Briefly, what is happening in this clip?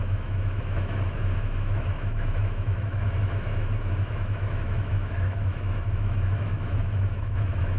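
Steady low drone and rushing wind and road noise of a vehicle cruising at highway speed, picked up by a camera mounted outside on its roof.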